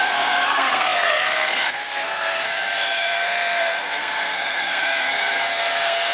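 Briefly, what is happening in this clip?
Black & Decker plunge router running at speed as it cuts along the edge of wooden boards: a steady high whine over the noise of the cut.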